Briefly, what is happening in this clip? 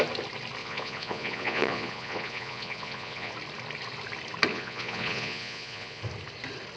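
Beef curry gravy bubbling steadily as it simmers in a metal pot.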